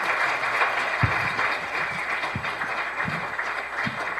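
Audience applauding, loudest at the start and slowly dying away, with a few soft low thumps.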